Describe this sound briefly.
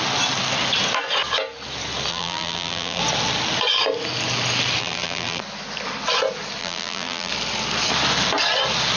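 Vegetable hakka noodles sizzling on a large iron griddle as they are tossed with metal spatulas, the spatulas scraping and clinking against the griddle about half a dozen times.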